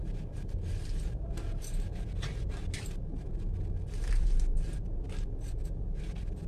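Thin curry gravy bubbling in a steel kadhai over a gas burner: a low steady rumble under many small pops and clicks of bursting bubbles. A soft low thump comes a little past halfway as a kofta is pushed down into the gravy by hand.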